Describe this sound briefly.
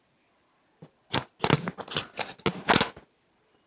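Plastic BB pistol being handled: short clicks and clatter.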